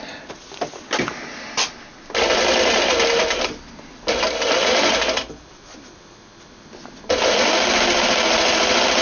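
Juki domestic sewing machine stitching fabric strips in three runs: two short runs of about a second each, then a longer steady run starting about three-quarters of the way in. A couple of light clicks come before the first run.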